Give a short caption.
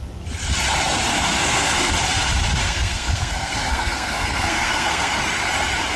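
Sea surf washing in, with wind rumbling on the microphone.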